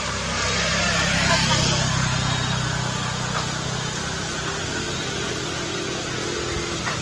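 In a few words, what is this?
motor vehicle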